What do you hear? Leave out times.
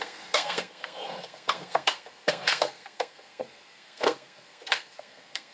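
Hard plastic clicks and knocks from handling a road barricade lamp, its lamp head lifted off the battery case and pressed back on.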